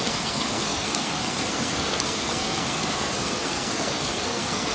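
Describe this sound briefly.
A steady, even rushing noise with a few faint ticks.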